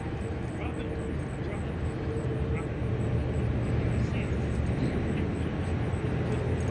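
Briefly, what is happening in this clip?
Distant road traffic.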